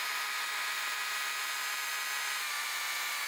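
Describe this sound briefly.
Dolmar cordless chainsaw running steadily at high speed: a high electric motor whine with the chain spinning.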